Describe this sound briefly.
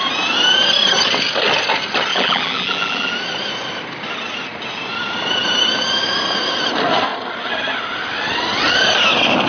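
Tamiya Lunch Box radio-controlled monster truck's electric motor and gears whining, rising and falling in pitch as the throttle is worked. A few sharp knocks cut through.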